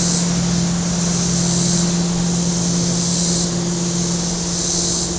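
Cicadas singing in a chorus that swells and fades about every second and a half, over a motorboat engine running steadily.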